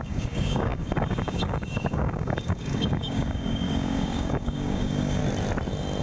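Small motorcycles and scooters running along together in a group ride, with wind rumbling on the microphone of the moving bike. A steadier engine hum comes through about halfway.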